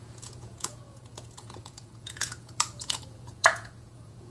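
Scattered light clicks and taps of an eggshell being handled and cracked over a glass bowl, the sharpest crack about three and a half seconds in.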